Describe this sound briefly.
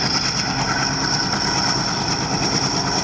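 ALCO diesel locomotive hauling a passenger train under power, growing steadily louder as it approaches, with a high steady whine over the engine.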